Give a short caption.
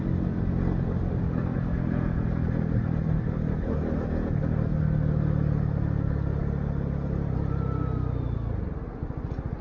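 Honda CB125R's single-cylinder four-stroke engine through its stock exhaust, picked up by an action camera's built-in mic on the rider's chest.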